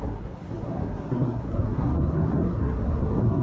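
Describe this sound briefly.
Thunder rumbling.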